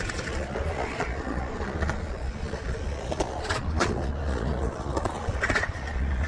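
Skateboard wheels rolling and rumbling on a concrete bowl, with scattered sharp clacks of boards and trucks; the loudest clack comes about four seconds in.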